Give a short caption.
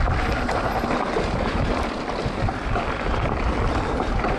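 Wind buffeting a helmet-mounted camera's microphone as a mountain bike descends a loose rocky trail, with a steady low rumble and many small clicks and rattles from the tyres and bike over stones.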